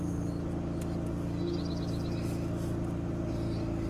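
A motor vehicle's engine running with a steady, even hum. A short, high, rapid chirping trill comes about two seconds in.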